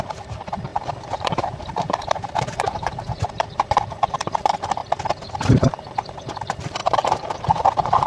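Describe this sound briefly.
Irregular small clicks, knocks and scraping of a hand tool working a part loose from a woofer speaker as it is pried off, with a few sharper knocks.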